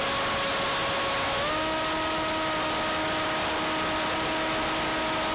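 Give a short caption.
RC flying wing's motor and propeller, heard from the onboard camera as a steady whine over loud rushing air.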